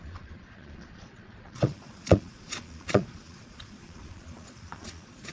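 Knocks of a raw leg of lamb and a knife being handled on a wooden cutting board during trimming: four sharp knocks in quick succession about one and a half seconds in, then a couple of fainter clicks near the end.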